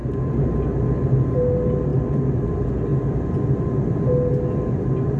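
Steady drone of a jet airliner's cabin in flight: engine and airflow noise heard from a window seat, with two brief faint tones about two and a half seconds apart.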